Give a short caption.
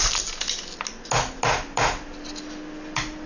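Small hammer tapping a shattered glass watch crystal in its steel case, about six sharp irregular taps, with the glass cracking and shards clinking.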